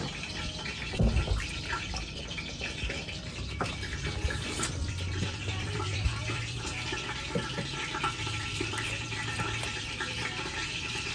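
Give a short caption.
Vegetables being washed by hand in a plastic tub of water in a stainless-steel sink: water splashing and dripping, with three sharp knocks against the sink, over a steady hiss.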